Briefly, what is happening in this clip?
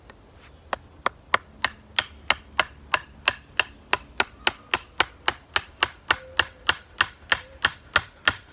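A wooden baton knocking on a hatchet over and over, driving the head tight onto a freshly carved green-wood handle.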